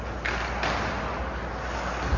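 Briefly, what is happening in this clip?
Ice hockey play in a rink: a steady hiss of skating on ice.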